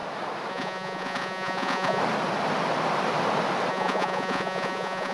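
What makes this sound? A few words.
surf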